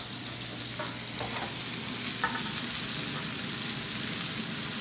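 Chicken pieces frying in a pan: a steady sizzle that grows louder over the first few seconds, with a few light clinks of a spoon against a metal colander and mixing bowl as orzo is tipped in.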